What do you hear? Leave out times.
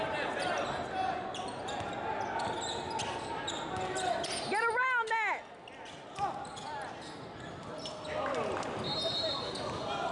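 Basketball game sounds in a large gym: a ball bouncing on the hardwood floor, mixed with players and spectators shouting and talking. The sound echoes through the hall.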